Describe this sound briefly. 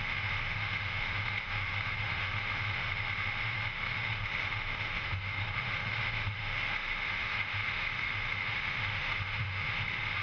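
A car driving at speed, heard from inside the cabin: a steady drone of engine and road noise.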